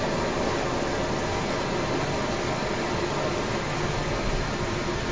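Emergency drench shower running at full flow, about 20 gallons a minute: a steady rush of water.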